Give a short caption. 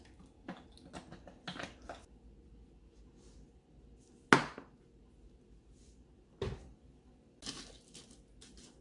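Breakfast made at a kitchen counter: knocks and clinks of a ceramic bowl being handled.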